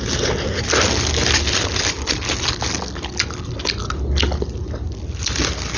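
Close-up eating sounds of momo dumplings and sauce-coated chicken wings being bitten and chewed: irregular sharp wet mouth clicks and smacks, with a louder burst about a second in.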